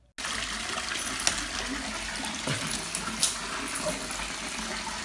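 Running water, a steady rushing hiss that starts abruptly, with a couple of sharp clicks over it.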